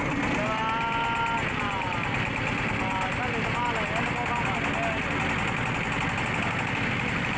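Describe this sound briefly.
A boat's engine running steadily under way, loud and unbroken, with people's voices over it now and then.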